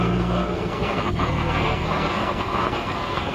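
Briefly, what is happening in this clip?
Handheld gas blowtorch burning with a steady hiss as its flame browns grated cheese.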